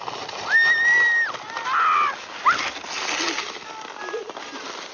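A young girl's high-pitched squeals and excited shouts as she slides down a snowy road in a plastic laundry basket, over the steady scraping hiss of the basket on packed snow.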